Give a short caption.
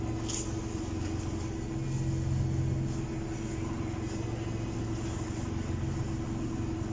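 Heuliez GX 337 natural-gas city bus running, heard from inside the passenger cabin.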